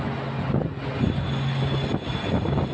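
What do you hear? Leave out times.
Tunnel construction machinery running, a loud steady mechanical drone with a constant low hum, heard inside the rail tunnel, with a dense irregular crackle over it.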